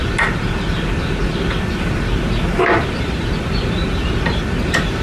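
A few small clicks and ticks as a screw is set by hand and driven with a Phillips screwdriver into the mount of a plastic coolant expansion tank, the loudest about two and a half seconds in, over a low steady hum.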